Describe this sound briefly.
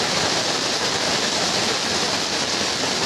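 Heavy rain falling steadily on a paved street, roofs and trees: a loud, even hiss that does not let up.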